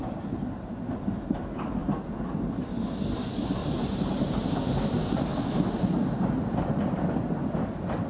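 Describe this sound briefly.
Low-floor articulated electric tram passing close, its wheels rumbling on the rails with scattered clicks and knocks over rail joints and points.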